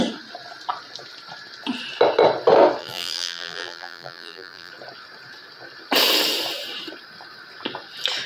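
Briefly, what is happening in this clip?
A pot of soup at a rolling boil, bubbling and hissing steadily, broken by a few loud coughs from the cook.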